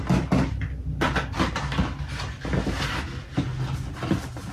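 Clear plastic moss pole and loose moss being handled: a quick run of sharp plastic clicks and taps in the first half-second, then lighter crackling and rustling as the moss is pulled out and the tube is moved.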